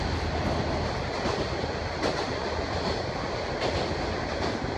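KiHa 48 diesel railcar heard from inside the car as it runs: steady engine hum and wheel-on-rail noise with a few rail-joint clacks, inside a tunnel.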